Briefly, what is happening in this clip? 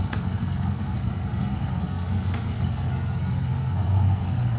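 Engines of a parked ambulance and fire truck idling with a steady low rumble. Crickets chirp in a high, rapid, even pulse over it.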